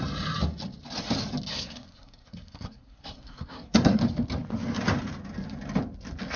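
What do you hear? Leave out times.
Hollow concrete blocks being handled: irregular knocks and gritty scrapes as blocks are slid across a pickup truck bed and set down on one another.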